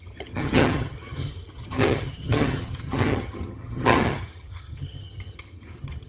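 Hands rustling a clear plastic trading-card sleeve while sliding a card into it, in about five rustling, bumping bursts in the first half, then quieter rubbing.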